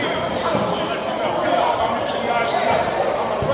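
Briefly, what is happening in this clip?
Basketballs bouncing on a hardwood gym court in scattered thumps, over a steady hubbub of background voices from players and spectators in a large gym hall.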